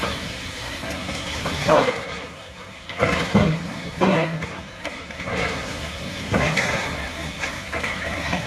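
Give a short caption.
Heavy diesel construction machinery running.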